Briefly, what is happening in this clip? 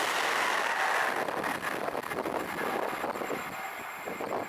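Amtrak Carolinian passenger train with Amfleet coaches passing through the station at speed on the near track: a loud, steady rush of wheels on rail and air.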